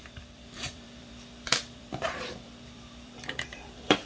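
A handful of light, separate clicks and knocks from a Ver3 airsoft gearbox being handled: the metal shell halves are opened and gears are lifted out.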